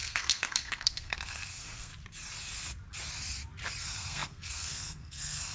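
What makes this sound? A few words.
spray paint can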